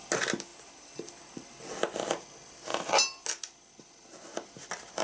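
Small kitchen knife clicking and clinking against a glass salad bowl as pear pieces go in, a few separate knocks, one with a brief glassy ring about two and a half seconds in; later the knife cuts quietly through a soft pear held in the hand.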